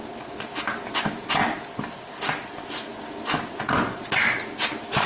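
Siberian queen, just mated, grooming herself, with a string of short, sharp sounds from her about once a second, the loudest about three and a half seconds in.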